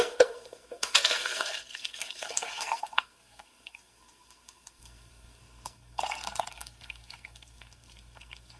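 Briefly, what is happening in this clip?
A reusable plastic cup and its lid knocking on a granite counter in a few sharp knocks.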